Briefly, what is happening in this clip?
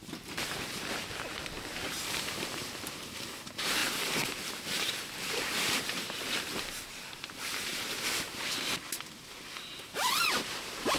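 Nylon sleeping bag and tent fabric rustling while a sleeping bag zipper is worked, in irregular scrapes and swishes.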